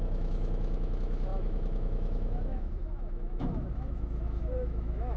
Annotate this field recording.
On the small ferry boat that transports passengers from Düffelward through a small Rhine arm to the Rhine island with the village Schenkenschanz. The sound of the boat motor and the ferry shipman talking to his passengers. At the end the sound of the metal ramp touching the concrete landing area. soundmap d - social ambiences and topographic field recordings